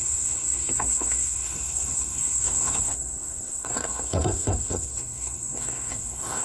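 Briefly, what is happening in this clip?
A steady, high-pitched insect drone, typical of crickets or cicadas, broken by a dozen or so sharp knocks and taps at irregular times.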